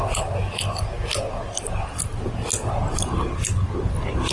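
Close-up sounds of a person chewing grilled pork intestines: wet chewing with sharp, irregular lip and mouth smacks, about a dozen clicks in all. A steady low hum runs underneath.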